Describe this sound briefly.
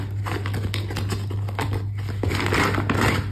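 Clear plastic wrap crinkling as it is peeled off a new wristwatch.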